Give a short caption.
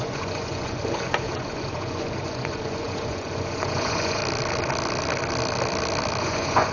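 Steady electric hum of a small motorized display turntable, with a few faint clicks now and then.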